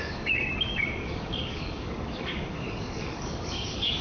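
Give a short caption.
Japanese white-eyes twittering.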